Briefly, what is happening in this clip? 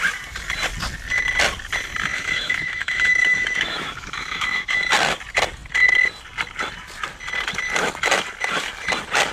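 Axial RYFT RC rock crawler's electric motor and drivetrain giving a steady high whine that swells and eases with the throttle, with scattered knocks and clicks of the Pro-Line Black Mamba tires and chassis scrabbling over rock as it climbs.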